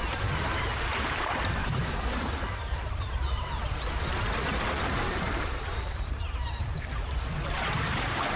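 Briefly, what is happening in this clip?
Strong sea wind blowing over the microphone in gusts, rumbling and buffeting, with the surf of waves breaking on the beach underneath.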